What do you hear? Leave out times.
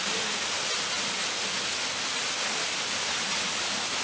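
Waterfall cascading down rock into a pool.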